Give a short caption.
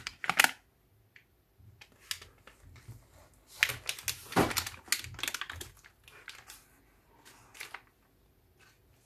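Thick, layered pages of a handmade junk journal rustling and crinkling as they are handled and turned, in several bursts with quiet pauses between.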